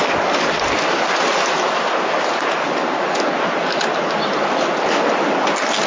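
Light rustling and clicking of spruce poles and branches as split fish are handled and hung inside a tipi smokehouse, over a steady faint hiss. A cluster of louder rustles and clicks comes near the end.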